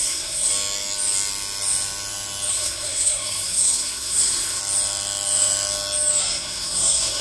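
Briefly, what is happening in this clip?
Daiyamondo FYC RF-666 electric hair trimmer running with a steady buzz as it cuts leg hair.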